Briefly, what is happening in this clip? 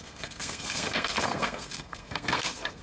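Sheets of notebook paper rustling and crinkling as they are handled and shuffled on a desk, in many short strokes.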